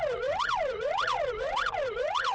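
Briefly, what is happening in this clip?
Police car siren in a fast yelp.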